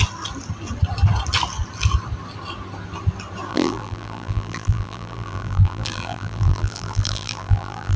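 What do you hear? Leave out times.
Close-up eating sounds of instant noodles being slurped and chewed, with light irregular clicks of a metal fork and spoon against a plastic tray, over a low steady hum.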